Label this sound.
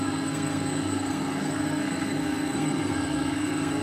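motor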